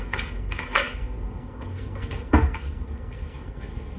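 An over-door towel rack clicking and scraping as it is hooked over the edge of a kitchen cabinet door. Then a single loud knock about halfway through, as the cabinet door is shut, over a low steady hum.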